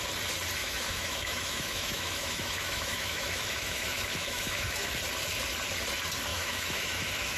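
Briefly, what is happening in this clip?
Oxtail pieces searing in hot oil in a pot, a steady sizzle.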